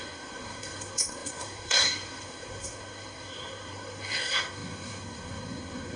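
Kitchen knife cutting a thin sheet of rolled dough on a round metal rolling board: a few short scrapes and sharp ticks of the blade against the metal, the loudest tick about one and a half seconds in.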